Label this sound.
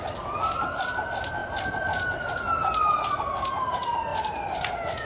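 siren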